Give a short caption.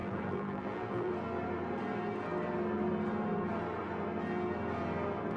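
The ten swinging bronze bells of Notre-Dame de Paris ringing together in full plenum, heard close up from inside the belfry. Their strikes overlap in a dense, continuous peal, with the deep steady tone of the great bourdons Emmanuel (F♯2) and Marie (G♯2) underneath.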